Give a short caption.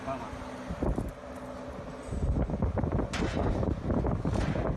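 Steady low hum.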